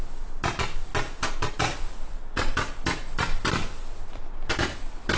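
Roman candle firing, a quick, irregular string of sharp pops, several a second, as it shoots out its stars.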